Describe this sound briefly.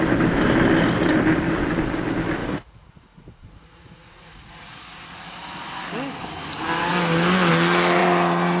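Citroën C2 VTS rally car's 1.6-litre four-cylinder engine running hard at steady revs, heard from inside the cabin over road noise from the gravel.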